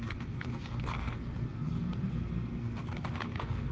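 A cat crunching food from a bowl: quick, irregular crunches, a few about a second in and a thick run of them near the end.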